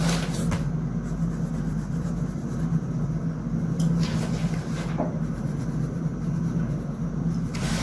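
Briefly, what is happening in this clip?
Green colored pencil rubbing faintly on drawing paper while shading in a shape.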